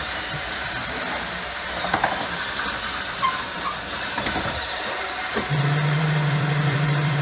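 Roomba 650 robot vacuum running with a steady whir of its vacuum fan and brushes while it works at the foot of a cardboard ramp, with a few knocks as it bumps the cardboard. About five and a half seconds in, a low steady hum sets in and holds.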